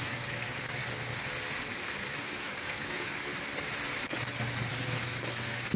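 Handling noise from small plastic toy figures being picked up and moved: a few light clicks and rustles, then a louder knock near the end, over a steady faint hiss.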